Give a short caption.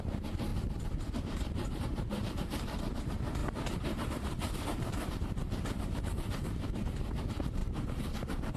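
Steam locomotive no. 506, an ex-LSWR Urie S15 class 4-6-0, working hard at the head of the train: a loud, steady thrash of exhaust and running noise heard from an open carriage window.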